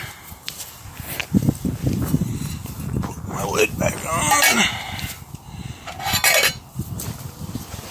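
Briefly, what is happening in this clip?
Wind buffeting the microphone outdoors.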